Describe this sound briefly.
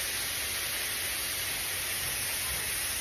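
Steady, even hiss.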